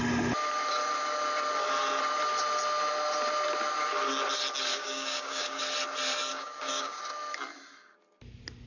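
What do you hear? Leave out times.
Drill press running with a Forstner bit boring a round hinge-cup hole in plywood: a steady motor whine, broken by rough bursts of cutting as the bit is fed into the wood.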